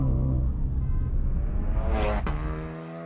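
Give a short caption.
Tuned Skoda Octavia vRS 245's turbocharged 2.0-litre four-cylinder engine pulling hard, its pitch rising and dropping as it revs.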